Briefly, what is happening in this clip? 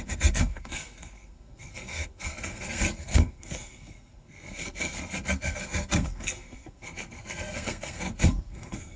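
Flat steel scraper blade scraping along the edge of a wooden block, lifting curled shavings: repeated rasping strokes.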